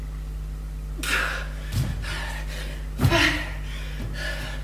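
A woman breathing hard through a bodyweight workout, with three sharp puffs of breath and dull thuds of her feet and hands landing on a wooden floor, over a low steady hum.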